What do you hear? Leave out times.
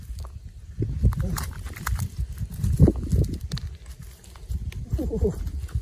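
Small pebbles and gravel clicking and grating against each other as fingers dig and sort through stony soil, irregular sharp clicks over a low rumble.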